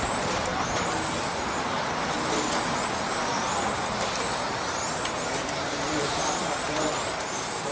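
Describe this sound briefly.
Electric 1/10-scale RC touring cars racing on asphalt, their 21.5-turn brushless motors whining up in pitch again and again as the cars accelerate, over a steady hiss.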